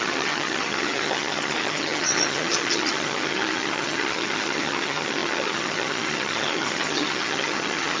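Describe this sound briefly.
Small woodland stream running over rocks in a little cascade: a steady babble of water. A few brief high chirps sound faintly above it.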